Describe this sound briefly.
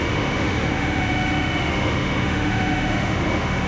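Boeing 787-10's Rolls-Royce Trent 1000 engines and airflow heard from inside the cabin during the climb after takeoff: a loud, steady rush with several steady whining tones on top.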